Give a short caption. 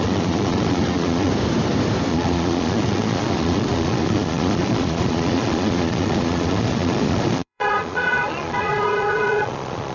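Loud, steady rush of a fast mountain river's white-water rapids pouring around boulders.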